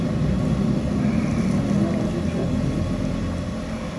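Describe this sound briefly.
Steady low hum of background noise.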